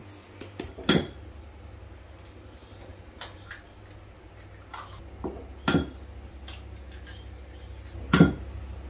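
Eggs being cracked on the rim of a ceramic bowl: three sharp knocks, spaced a few seconds apart, with lighter clicks and shell taps between them.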